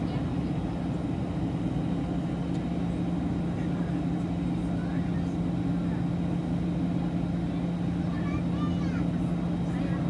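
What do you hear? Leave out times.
Cabin noise of a Boeing 737-700 with CFM56-7B engines on descent, heard from a window seat over the wing: steady engine and airflow noise with a hum.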